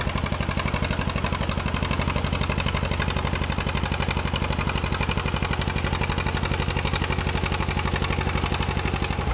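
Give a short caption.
John Deere A's two-cylinder engine working steadily under load as the tractor pulls a weight-transfer sled, a fast, even run of exhaust pops.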